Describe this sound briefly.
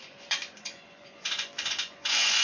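Power drill running in many short bursts, drilling into and driving screws through thin stainless steel to fasten hinges and a latch onto a washing machine drum.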